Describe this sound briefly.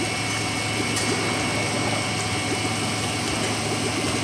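Air bubble film (bubble wrap) making machine running steadily in production: a continuous mechanical whir and hum with a few steady tones, as the bubbled film runs over its rollers and winds onto the take-up roll.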